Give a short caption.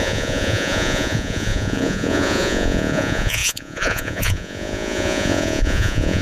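KTM 250 EXC two-stroke dirt bike engine under hard throttle, its pitch rising and falling again and again as the rider revs and shifts over rough trail.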